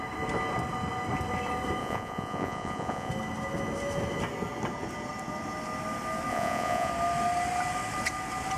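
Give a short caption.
CAF Urbos low-floor electric tram (SL A32): as it approaches and slows, its traction motor whine falls in pitch over a low rumble. After a sudden cut, close by, the tram gives a steady multi-pitched electrical whine from its onboard equipment.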